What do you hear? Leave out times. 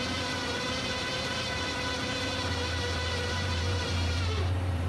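Doosan DB-130C CNC horizontal boring mill running: a steady electric whine of several layered tones from its drive motors over a low hum.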